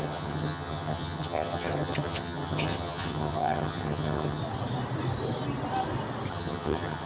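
A cricket chirping faintly and steadily, about two high chirps a second, over a low hum.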